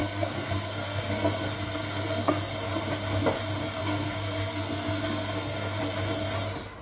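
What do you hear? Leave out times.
Siemens Siwamat Perfecta SL washing machine running on its delicates programme.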